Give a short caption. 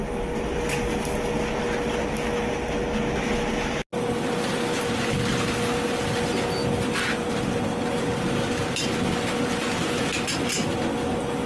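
Ball-peen hammer blows on red-hot steel against a blacksmith's anvil: sharp, ringing strikes in short runs with pauses, over a steady background hiss.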